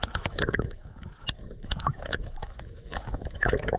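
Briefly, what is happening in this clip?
Water sloshing and gurgling around a camera at and just below the surface, with many irregular clicks and knocks.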